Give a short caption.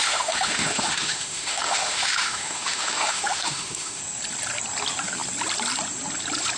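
Creek water sloshing and swirling around the legs of people wading through a shallow river, with small irregular splashes and ripples.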